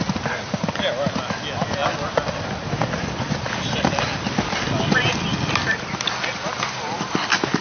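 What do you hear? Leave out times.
Hoofbeats of a horse galloping across grass turf, an irregular run of dull thuds and clicks.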